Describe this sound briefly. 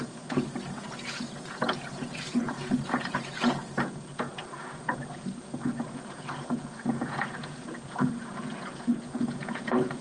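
Paddle strokes in water: irregular small splashes and drips as the blade dips in and lifts out.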